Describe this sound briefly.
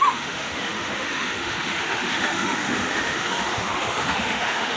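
Water rushing along a small rocky stream in a channel beside the path, a steady hiss.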